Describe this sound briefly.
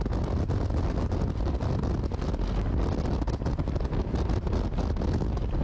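Strong wind buffeting the microphone of a Moto Guzzi Griso 1200 V-twin motorcycle as it rides along a gravel road, a steady low rumble with the bike's running noise underneath.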